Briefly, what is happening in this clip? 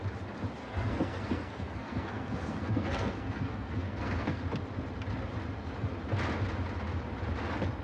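Railway wagon rolling on the rails: a steady low rumble with irregular knocks and rattles.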